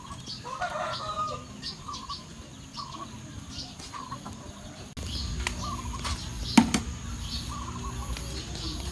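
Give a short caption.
Chickens clucking off and on.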